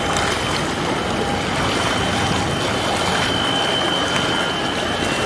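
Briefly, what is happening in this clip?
Waterfront ambience at a harbour mouth: a steady wash of water and wind with a faint low hum underneath, while a large container ship passes close by.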